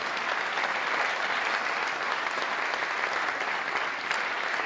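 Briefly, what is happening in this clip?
Audience applause in a hall.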